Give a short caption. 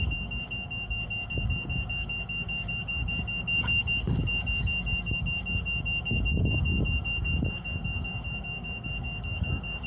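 Westerbeke 12-D diesel's instrument panel alarm buzzer beeping steadily with the ignition switched on and the engine not running.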